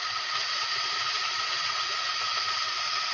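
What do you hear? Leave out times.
Sliced onions frying in hot oil in a metal pot.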